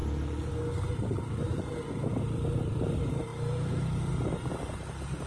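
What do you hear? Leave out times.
Small motorcycle engine running steadily while riding, with wind noise over the microphone.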